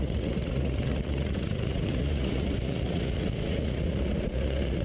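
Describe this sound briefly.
Go-kart engines running at racing speed, the driver's own kart and others close ahead, heard from the driver's helmet as a steady, dense, muffled engine noise.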